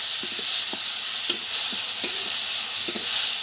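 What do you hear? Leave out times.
Ground ginger-garlic and chili paste frying in hot oil with fried onions in a kadai.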